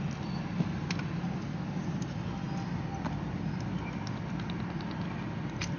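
Steady low hum of an idling car, with a few faint clicks.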